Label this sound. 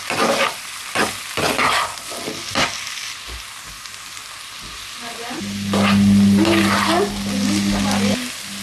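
frying pan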